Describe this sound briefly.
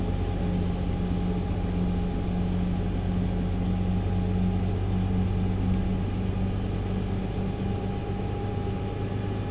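Mercedes-Benz Citaro C2 LE city bus heard from inside while running: a steady diesel engine hum with a faint whine from the drivetrain, which has a Voith automatic gearbox, and a general road rumble.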